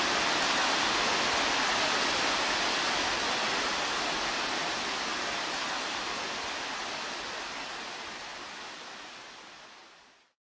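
Steady rushing of a rocky creek's rapids, water running over stones, fading out over the last few seconds.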